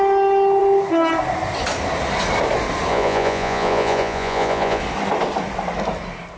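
Class 387 electric multiple unit sounding its two-tone horn, a long higher note then a short lower one. It then passes at speed, wheels clattering over the rail joints, and the noise fades away near the end.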